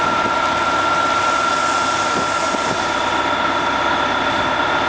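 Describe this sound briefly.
SEPTA Media–Sharon Hill Line light-rail trolleys moving slowly past, with a steady high whine from the cars over the rumble of wheels on rail.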